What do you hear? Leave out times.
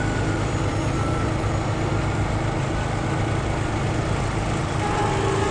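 Small minibike engines running steadily while riding at cruising speed.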